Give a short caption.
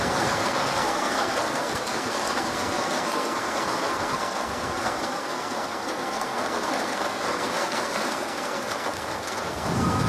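Steady rain falling and pattering on pavement, roofs and trees, heard as an even hiss.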